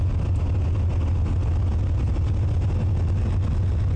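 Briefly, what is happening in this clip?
Freight train cars rolling past close by, a loud steady rumble.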